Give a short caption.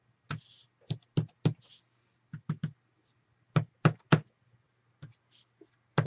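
The edge of a paint-loaded mark-making tool tapped and pressed onto a paper journal page lying on a tabletop: sharp taps in irregular clusters of two or three, with a few brief soft scrapes between them.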